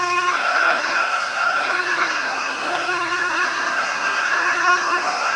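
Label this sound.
loader engine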